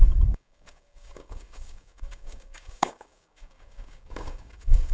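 Tennis ball struck by rackets in a rally on a clay court: a sharp hit about two and a half seconds in and a louder one near the end, among a few softer clicks, with a low rumble at the start and again over the last second and a half.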